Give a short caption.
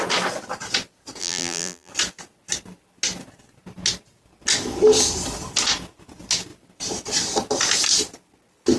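A sheet of lined notebook paper being folded and creased by hand: irregular rustling strokes of paper and fingers sliding along the folds, with short pauses between them.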